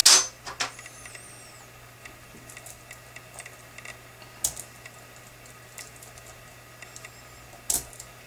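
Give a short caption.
Lock picks working the pins of a Medeco biaxial mortise cylinder: scattered light metallic clicks and ticks as the pins are probed for a hidden mushroom pin.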